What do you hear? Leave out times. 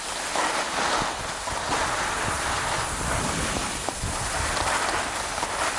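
Skis sliding and scraping over groomed snow, a steady rushing hiss, mixed with wind buffeting the microphone of a camera carried by a moving skier.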